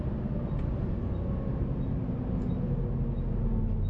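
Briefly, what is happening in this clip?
A Volvo B7TL double-decker bus's diesel engine and drivetrain under way, heard inside the upper deck. The engine note rises as the bus pulls and shifts in pitch through gear changes.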